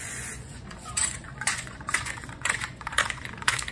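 Aerosol spray can of primer gray spraying with a steady hiss that cuts off about half a second in. Then the can is shaken, its mixing ball rattling about twice a second.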